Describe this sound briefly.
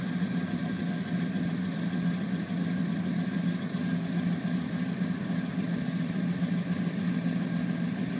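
1968 Chevelle Malibu's engine idling steadily.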